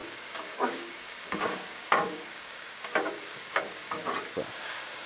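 Ground beef, onions and bell peppers sizzling on a Blackstone flat-top griddle, with metal spatulas scraping across the steel cooktop about eight times at irregular intervals as the food is slid back into the centre.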